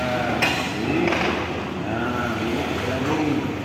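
Indistinct voices, several short calls with no clear words, over a steady low background noise.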